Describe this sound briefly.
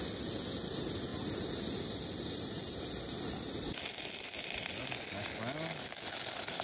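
Liquid-fuel camp stove burner hissing steadily under a pot of boiling water.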